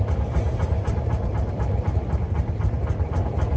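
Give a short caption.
Landini hot-bulb tractor's single-cylinder two-stroke engine running with a steady, fast chugging beat.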